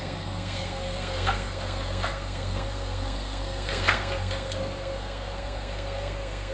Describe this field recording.
Road Construction, Traffic Sound, Binaural recordings, Sony PCM D50